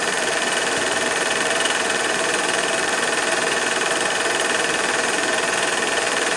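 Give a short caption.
Steady hiss-like noise with a faint whine of several held tones, unchanging throughout.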